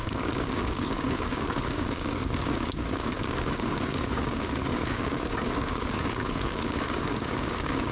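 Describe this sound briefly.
Steady rain falling, an even hiss of drops that keeps up without a break.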